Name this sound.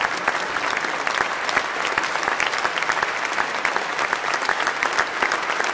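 applause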